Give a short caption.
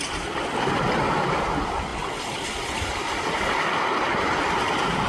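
Sea waves washing onto the shore.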